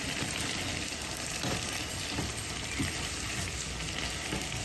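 Boiled black chickpeas sizzling as they fry in oil and spices in a pan, with a few light clicks along the way.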